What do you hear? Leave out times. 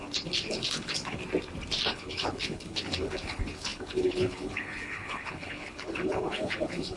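Ferrets moving and playing inside a play tube: an irregular run of short clicks and scratches, with a few short animal noises mixed in.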